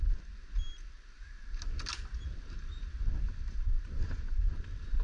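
Wind buffeting the action camera's microphone in irregular gusts, a low rumble, with one short sharp click about one and a half seconds in.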